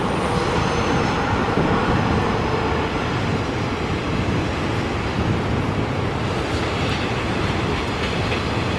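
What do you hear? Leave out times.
A 189 series electric train running on rails.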